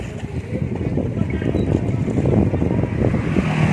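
Wind buffeting the microphone over water lapping against a boat hull, a steady rough rumble with no engine tone.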